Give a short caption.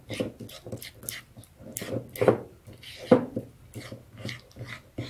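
A plastic spoon stirring pink-tinted glue slime in a bowl while activator is worked in: an irregular run of quick clicks and scrapes.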